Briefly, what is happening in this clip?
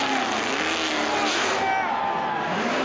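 Rock-bouncer buggy engine revving on a rock climb, mixed with a crowd of spectators shouting and cheering.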